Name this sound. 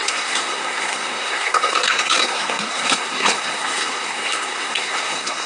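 cooking pot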